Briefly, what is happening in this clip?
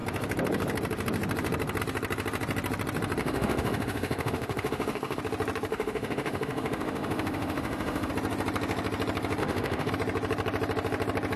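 Small fishing boat's engine running steadily as the boat moves under way.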